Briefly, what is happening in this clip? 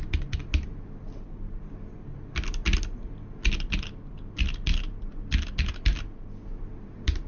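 Think6.5 V2 mechanical keyboard with SP-Star Ayara switches on an FR4 plate and GMK keycaps.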